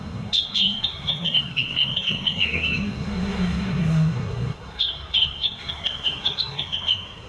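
Orange-spotted bulbul (cucak wilis, rengganis) singing two fast runs of short, sharp notes, each run about two seconds long, the notes stepping down in pitch through the first run. A low hum underneath stops abruptly about four and a half seconds in.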